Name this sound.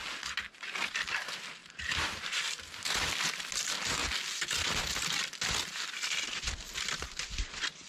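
skis on snow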